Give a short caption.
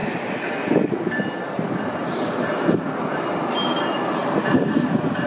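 Metro-North M8 electric multiple-unit cars rolling out slowly. The wheels squeal in thin high tones over a steady rumble, with a few sharp knocks.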